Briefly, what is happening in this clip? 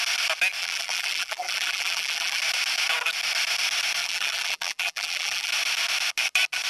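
Steady radio static hiss that cuts out briefly a few times.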